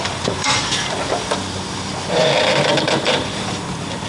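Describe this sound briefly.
An oil filter canister being turned off its mount by hand.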